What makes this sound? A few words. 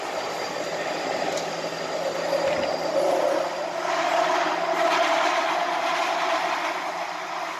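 subway train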